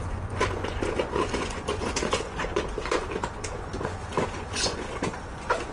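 Small parts and objects being handled and rummaged through: irregular light clicks, taps and rustling, over a steady low hum.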